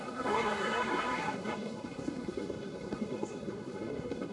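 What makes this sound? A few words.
train horn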